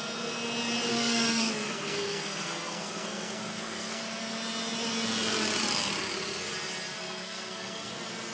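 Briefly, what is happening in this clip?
Several racing karts' engines buzzing and sliding up and down in pitch as they race on a wet track. The sound swells and fades as each kart passes close, with a hiss of tyre spray off the wet surface at each pass.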